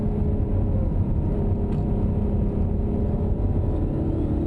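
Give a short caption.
Twin-turbo flat-six of a 1988 RUF CTR at race pace, heard from inside the cockpit. It runs loud, and its revs climb through the gears and drop back again and again. Several times a high whistle falls in pitch.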